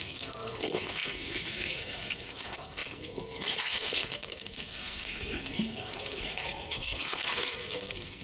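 Thin plastic carrier bag rustling and crinkling in short irregular bursts as it is handled, loudest about three and a half seconds in.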